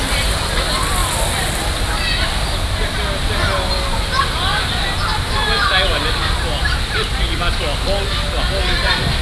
臺南公園, Tainan City - Children's play area
Children's play area, Traffic sound, in the park